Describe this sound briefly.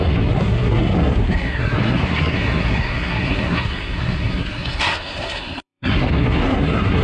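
Heavy wind buffeting the camera microphone while a mountain bike is ridden, with scattered clicks and rattles from the bike.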